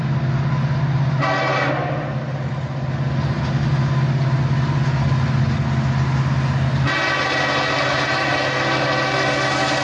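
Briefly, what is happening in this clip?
Diesel locomotive air horn sounding the grade-crossing signal: two long blasts, one short.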